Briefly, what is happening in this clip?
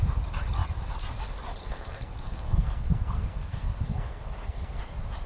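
Dogs making small vocal sounds as they chase and play, over a low rumble on the microphone, with scattered sharp high ticks.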